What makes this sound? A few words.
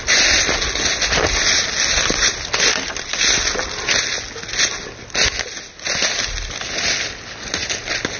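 footsteps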